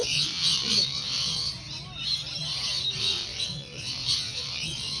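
Rainbow lorikeets chattering and squawking continuously in a shrill, high-pitched flock din.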